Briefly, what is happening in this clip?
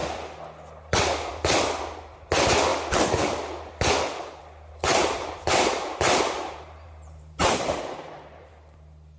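Canik 9mm pistol firing about eleven shots at an uneven pace, each a sharp crack with a short echo, during a timed shooting string.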